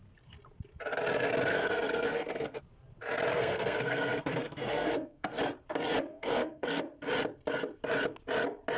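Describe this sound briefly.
Big metal spoon scraping thick frost off the inside wall of a freezer: long drawn-out scrapes.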